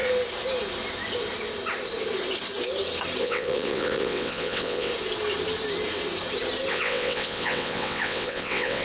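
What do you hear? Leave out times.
Fledgling blue tits calling: many short, high chirps, scattered and frequent.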